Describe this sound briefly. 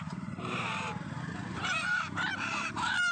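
Indian country (desi) chickens squawking loudly while being handled and pulled out of a cloth bundle: harsh, repeated distress squawks.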